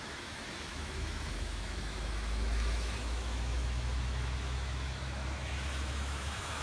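City traffic on a rain-soaked road: tyres hissing on the wet asphalt as vehicles pass, with a deep rumble that builds about one and a half seconds in and fades near the end.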